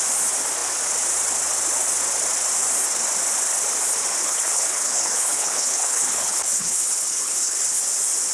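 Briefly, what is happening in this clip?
Steady high-pitched insect chorus over the even rush of a rocky stream.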